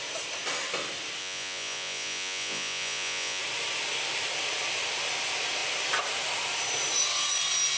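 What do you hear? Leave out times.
Gamma Swing Digit CNC double-head cut-off saw running on automatic, its carbide-tipped blades spinning with a steady high whine over a loud hiss.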